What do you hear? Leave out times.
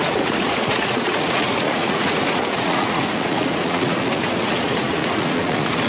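Strong wind rushing steadily, the sound of a small waterspout whirling spray off the water.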